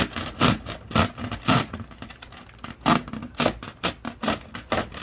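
Hand drywall saw cutting through Celotex sheathing board: sawing strokes about two a second, a pause of about a second just past the middle, then quicker, shorter strokes.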